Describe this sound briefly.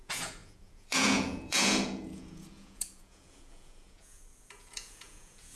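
Red plastic-faced mallet striking an aluminium engine cylinder head held in a valve spring compressor.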